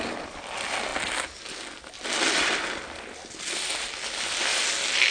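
Sponges loaded with a paste-and-powder mixture being squeezed by hand. Several squeezes in a row, each a rise and fall of noise lasting about a second.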